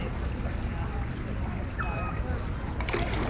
Novigrad, Croatia - three round and two square holes
sounds of sea with evening city hum, steps, small owl, seagulls ... at the edge of small concrete pool
13 July 2013, 22:00